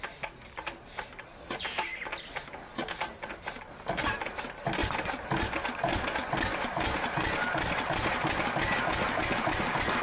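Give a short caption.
Single-cylinder stationary diesel pump-set engine being hand-cranked to a start.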